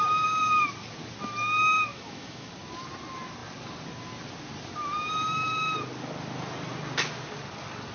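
High, even-pitched coo calls of a young long-tailed macaque, repeated four times, each about half a second to a second long, with a shorter, lower call right at the start. A single sharp click comes a little after the third call.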